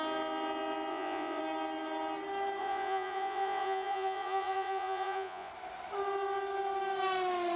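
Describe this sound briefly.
An Indian Railways train passing at high speed.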